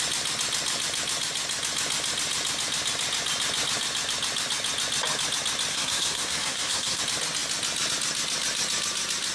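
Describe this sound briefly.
Air-over-hydraulic pump running with a steady rapid pulsing as it drives a hydraulic ram that pushes a broach through a steel hub to cut an internal keyway.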